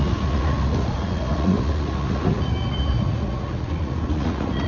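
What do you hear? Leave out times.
Mitsubishi escalator running with a steady low rumble from its drive and moving steps and a faint steady hum.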